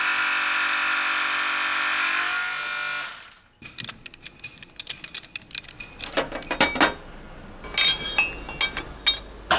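Swaging machine running with a steady hum of several held tones while it presses a stainless terminal onto steel wire rope; it stops about three and a half seconds in. After that comes a run of sharp metallic clicks and clinks as stainless rigging fittings and steel parts are handled.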